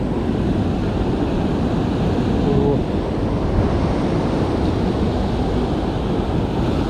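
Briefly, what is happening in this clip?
Surf breaking and washing over a rocky shore, with wind buffeting the microphone.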